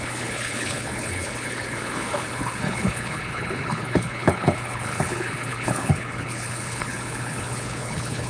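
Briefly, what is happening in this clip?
Kitchen tap running into a sink basin, a steady rush of water splashing on the porcelain, with a few sharp knocks along the way.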